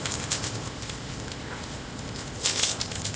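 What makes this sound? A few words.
leaves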